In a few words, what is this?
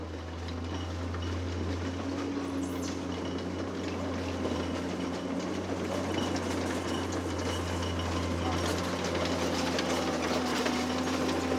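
diesel engine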